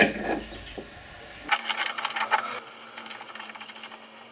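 Ratchet wrench clicking rapidly as a bolt is run in on the tow bar's lower mounting plates, after a few metal clinks of the bolt and plates near the start.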